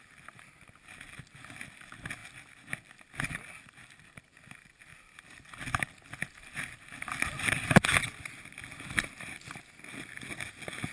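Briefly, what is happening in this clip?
Skis running through deep powder snow.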